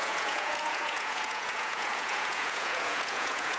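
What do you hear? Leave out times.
Audience applauding steadily, many hands clapping at once, with voices murmuring underneath.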